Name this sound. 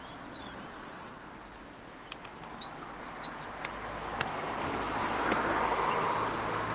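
finch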